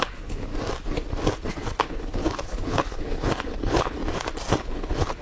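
Shaved ice crunching as it is chewed, picked up close by a clip-on microphone: a dense, continuous run of crisp crackles. A metal spoon scrapes and scoops through shaved ice in a stainless steel blender jug.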